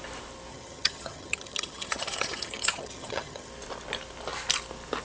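Biting into and chewing crispy fried chicken: scattered crisp crunches of the breaded crust, starting about half a second in.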